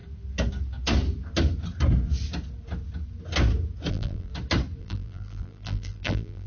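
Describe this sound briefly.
Clothes hangers clicking and knocking against wall display rails as garments are hung and rearranged: a string of irregular sharp clicks.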